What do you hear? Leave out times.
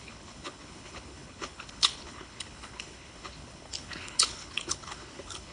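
Eating snow crab legs close to the microphone: scattered sharp clicks and cracks from the shells being handled and broken open, with soft chewing between them.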